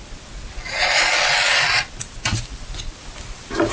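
Rotary cutter blade rolling through a fabric strip on a cutting mat, one stroke lasting about a second with a rough hiss. A few light clicks follow as the ruler and cutter are handled.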